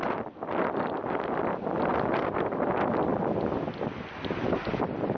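Wind buffeting a handheld camera's microphone outdoors, a loud rumbling rush that surges unevenly in gusts.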